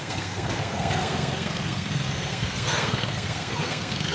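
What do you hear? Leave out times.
Street traffic: engines of passing vehicles, among them a motorcycle.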